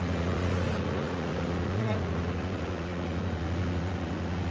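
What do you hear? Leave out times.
Diesel engines of Mack heavy-haul trucks running under load at low speed, a loud deep drone.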